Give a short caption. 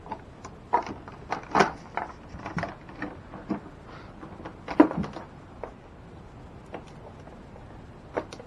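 Irregular rustling, scraping and knocking as an old power wire, taped to a pull rope, is drawn through a kayak's hull.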